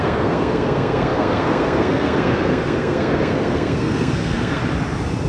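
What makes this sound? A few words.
jet engine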